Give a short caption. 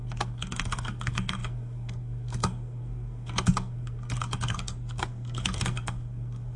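Typing on a computer keyboard: quick bursts of keystrokes with short pauses between them, over a steady low hum.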